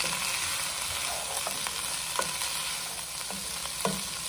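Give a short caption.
Lentils, onion and cinnamon sticks frying in olive oil in a nonstick pan with a steady sizzle, while a wooden spoon stirs them, scraping and knocking irregularly against the pan, with a few louder knocks.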